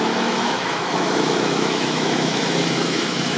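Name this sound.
engine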